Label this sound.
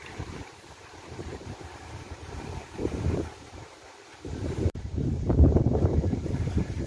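wind noise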